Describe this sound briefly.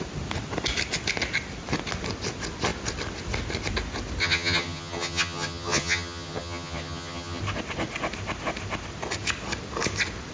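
A thin metal spatula scraping and digging pressed powder eyeshadow out of a palette's pans.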